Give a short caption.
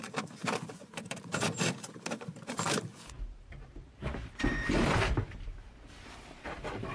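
Hard plastic clicking, knocking and rattling as a truck's glove box is worked loose and pulled out of the dash, in quick irregular strokes.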